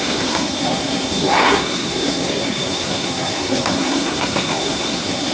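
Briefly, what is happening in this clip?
CNC honeycomb-cardboard cutting machine running as its tool head travels and grooves the board.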